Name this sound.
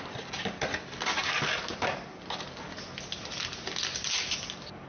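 paper packaging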